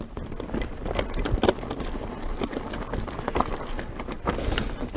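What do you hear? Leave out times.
Pivot Mach 429 Trail mountain bike rolling fast down a rocky trail: tyres crunching over loose stones with a constant run of rattles and knocks from the bike over the bumps, under a steady hiss of rolling and wind noise.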